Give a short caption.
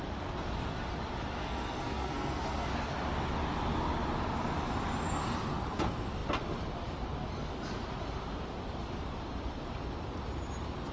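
City street traffic at a crossing: cars and a scooter passing.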